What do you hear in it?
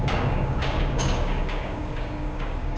Sound effects > Other mechanisms, engines, machines
Old Soviet Blockhouse Elevator
Taking an elevator ride in an old soviet building.